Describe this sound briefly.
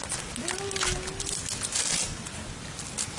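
Irregular bursts of rustling, crinkling and scraping as a fish is worked out of a nylon cast net on gravelly ground, the fish flopping on the ground and the sinker-weighted net being gathered up.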